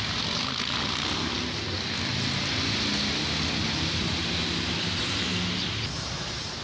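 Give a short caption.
Wind buffeting a phone microphone along with rustling tree leaves.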